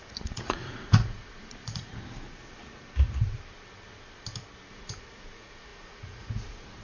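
Scattered clicks of a computer keyboard and mouse, a handful of separate key and button presses, with one louder dull thump a little under three and a half seconds in.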